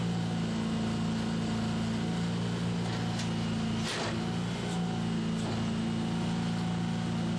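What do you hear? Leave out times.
Vermeer BC600XL brush chipper's engine running steadily at a constant speed.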